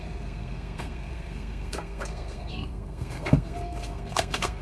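A few light clicks and knocks from a painting canvas and tools being handled, the loudest about three and a half seconds in and two more close together near the end, over a faint steady hum.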